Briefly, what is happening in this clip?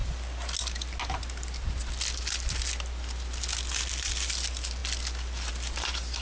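Cardboard retail blaster box of baseball card packs being torn open and handled: scattered tearing and crinkling, with a few sharp snaps.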